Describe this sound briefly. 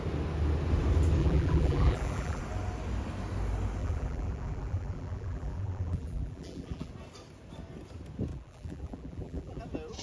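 Low, steady rumble of a city bus's engine and road noise heard from inside the bus.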